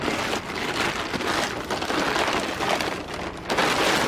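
Crinkly green gift wrapping rustling and crackling as it is pulled off a small potted lavender plant, with a louder crackle near the end.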